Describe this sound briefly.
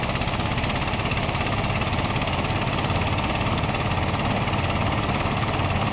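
Engine-driven rice thresher running steadily as rice stalks are fed into its threshing drum. The engine and drum make a loud, unbroken mechanical clatter.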